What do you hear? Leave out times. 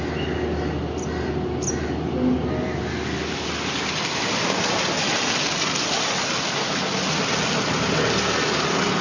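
Train running on the rails.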